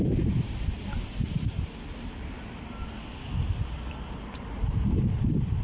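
Outdoor ambience with irregular low rumbling from wind buffeting a handheld phone's microphone, gusting near the start and again in the second half, quieter about two to three seconds in.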